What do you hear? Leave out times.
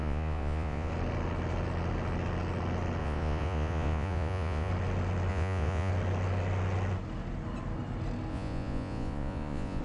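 Mercedes-Benz MB Trac 1600 tractor's diesel engine running under power as it drives, heard from inside the cab with the roof hatch open.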